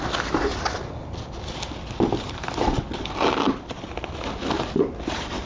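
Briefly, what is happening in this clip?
Packing paper crinkling and rustling as it is unwrapped by hand from a car grille in a cardboard box, in irregular handfuls with a few louder crackles.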